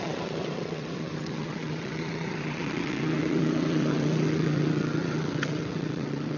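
A steady, low engine hum from a motor vehicle, growing louder about three seconds in and easing off again, with one short click a little past halfway.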